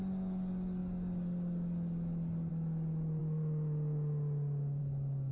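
Turbocharged Honda Prelude's four-cylinder engine, heard from inside the cabin, its revs falling steadily and smoothly as the car slows down.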